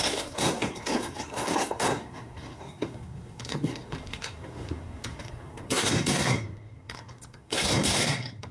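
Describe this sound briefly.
Pneumatic wrench on an air hose running in short bursts, with metal parts and tools clinking in between, as it runs down the hardware on a Harley-Davidson shovelhead rocker box.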